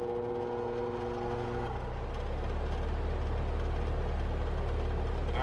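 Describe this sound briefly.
The compressor of a 5-ton air-conditioning condenser hums at locked rotor as it tries and fails to start, drawing over 133 A inrush: a hard-starting compressor with no start capacitor fitted.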